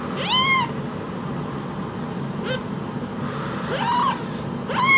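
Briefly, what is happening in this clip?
Newborn kittens mewing.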